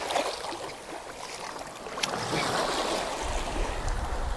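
Shallow surf washing and sloshing around a blacktip shark held by the tail in ankle-deep water. About two-thirds of the way in, a low rumble of wind on the microphone joins the water.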